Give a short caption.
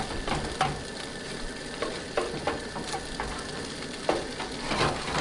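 Sausage and eggs sizzling in a metal skillet, with a spatula stirring, scraping and tapping against the pan in frequent irregular clicks.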